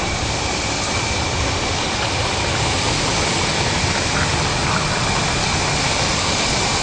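Mutton pieces sizzling and steaming in a large steel wok as hot water is poured in, over the steady low rush of the gas flame beneath it. The sound cuts off abruptly near the end.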